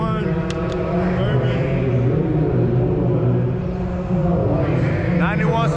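Steady din of a car auction lane: a continuous low drone of running vehicles mixed with voices, with short bits of a man's speech near the start and near the end.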